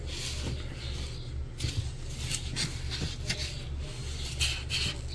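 Soft rustling and scratchy rubbing of a fleece blanket as a newborn puppy squirms on it and a hand strokes it, in many short irregular scrapes.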